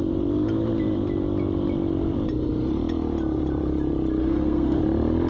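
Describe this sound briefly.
Dirt bike engine running under throttle on a rough dirt trail.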